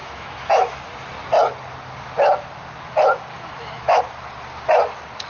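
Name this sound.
dog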